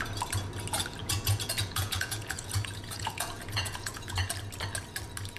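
Wire whisk beating raw eggs in a glass bowl, its wires clicking against the glass in a quick, steady rhythm.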